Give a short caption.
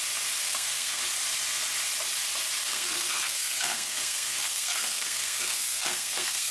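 Bitter melon, tofu and pork sizzling in a frying pan while a wooden spatula stirs them, scraping and tapping the pan many times over a steady frying hiss.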